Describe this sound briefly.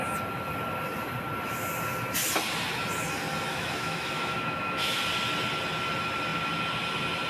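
Thyssenkrupp KB 1750 batch sugar centrifugal machine running: a loud, steady mechanical noise with a high, constant whine. Several short bursts of hiss come and go over it.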